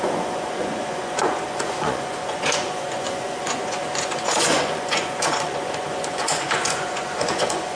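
Irregular clicks and ticks of a hand driver turning out the T20 Torx screws on the underside of a 1998 Volkswagen Beetle's plastic door panel, with one louder clack about four and a half seconds in. A faint steady hum sits underneath.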